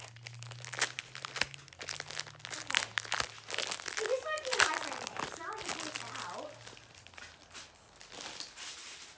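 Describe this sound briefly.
Packaging being handled and opened close to the phone's microphone: dense, irregular crinkling and crackling.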